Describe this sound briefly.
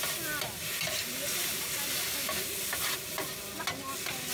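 Metal spatula scraping and clinking against a large steel wok as noodles are stir-fried, over a steady sizzle of hot oil.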